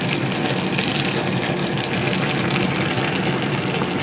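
Chicken and onion-tomato masala simmering in a pot, a steady bubbling sizzle with fine crackle.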